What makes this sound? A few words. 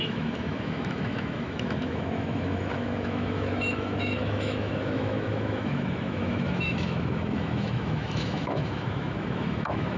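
traffic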